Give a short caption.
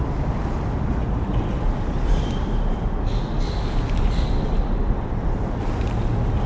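Steady low rumble of road traffic on the bridge overhead.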